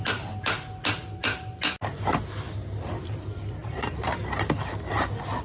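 A wooden stick striking the back of a cleaver blade to drive it through a large pangas catfish, with sharp, regular knocks about two and a half a second. About two seconds in, the knocks become fainter and irregular.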